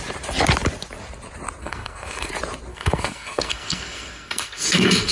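Handling noise as the camera is lifted out of its stand and moved: scattered light knocks and rubbing, with a louder clatter about four and a half seconds in.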